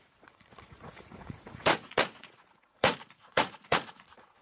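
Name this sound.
gunfire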